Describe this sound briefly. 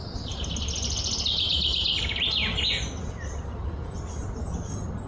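Birds chirping and insects buzzing.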